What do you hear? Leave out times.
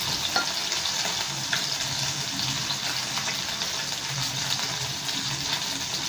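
Cornflour-coated chicken pieces sizzling steadily in shallow oil in a pan, with a few clicks of a steel spoon against the pan as the pieces are turned.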